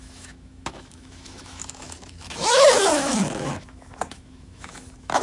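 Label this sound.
zipper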